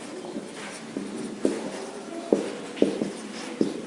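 A marker pen writing on a white board: a series of faint, short strokes and taps as the words are written.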